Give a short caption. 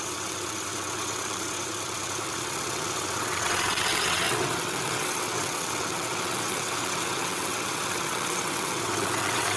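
Diesel engine of a Kirovets K-700-series articulated tractor stuck in deep snow, running and revving up again and again as it tries to pull free.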